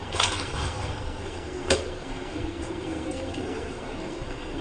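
Rinse water being poured off a bowl of washed mixed lentils into a second bowl: faint trickling and dripping, with a short splash about half a second in and a sharp click near two seconds.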